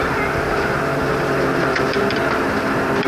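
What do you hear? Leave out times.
Chairlift machinery at the loading station running with a steady hum as the chair picks up riders and moves off.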